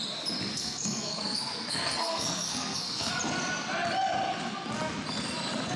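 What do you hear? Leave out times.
Basketball game on a hardwood gym floor: the ball bouncing, sneakers squeaking in short, high chirps, and players' voices calling out in the hall.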